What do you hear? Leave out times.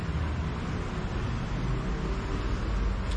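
Steady low rumble of a motor vehicle under way, engine and road noise.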